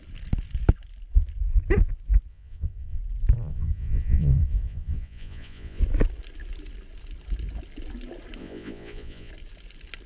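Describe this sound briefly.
Water sloshing and trickling around a camera held underwater while snorkelling, muffled, with a run of soft ticks.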